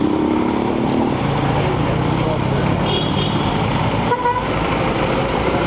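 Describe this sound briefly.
Busy city street traffic: vehicle engines running and passing.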